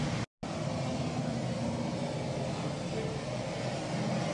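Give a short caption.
Steady rush of surf, recorded ocean waves played through the sound system of an immersive wave-projection room.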